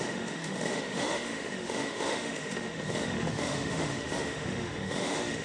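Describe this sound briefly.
Small bike motor running and being revved up and down over and over, with a steady high whine throughout.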